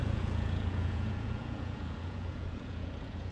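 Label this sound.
car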